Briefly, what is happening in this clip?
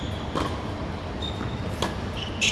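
Tennis rally on a hard court.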